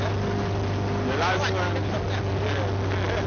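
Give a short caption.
Motorboat engine running steadily at speed, a loud constant drone, with voices briefly over it a few times.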